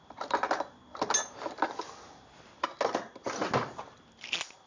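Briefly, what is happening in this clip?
Metal hand tools clinking and clattering on a workbench as they are picked up and moved about.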